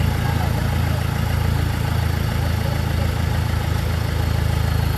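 Off-road Jeep's engine running steadily at low revs, with no revving or change in pitch.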